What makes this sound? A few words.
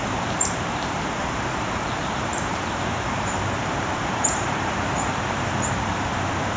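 bird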